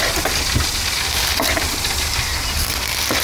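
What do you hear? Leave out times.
Food sizzling faintly on a charcoal grill, with a handful of sharp clicks and knocks of vegetables and utensils being set on the grate.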